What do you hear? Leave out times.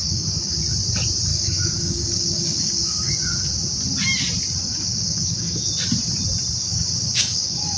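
A steady, high-pitched insect chorus of crickets trilling without a break.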